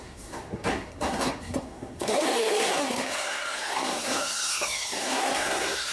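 Electric hand drill working on a stainless-steel stove top, after some light metal knocks and clinks. About a third of the way in the drill's motor starts, and its whine rises and falls in pitch as the trigger is squeezed and eased.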